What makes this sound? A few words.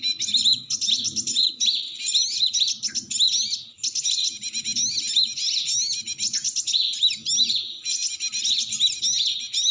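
bird call playback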